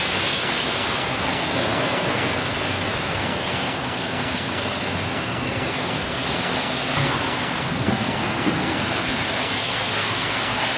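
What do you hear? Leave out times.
Steady rushing hiss of water spray running in a car wash bay.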